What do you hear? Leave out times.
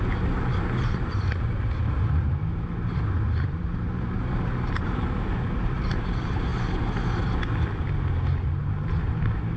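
Jet ski engine running at speed, with water spray and wind rushing past.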